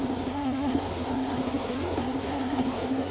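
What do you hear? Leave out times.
Gravity-feed paint spray gun hissing steadily with compressed air as it lays a coat of pearl mixed into clearcoat, over a steady mechanical hum.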